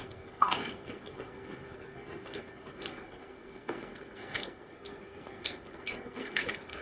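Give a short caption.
Crisp potato chips crunched and chewed close to the microphone, in irregular sharp crackles, over a faint steady hum.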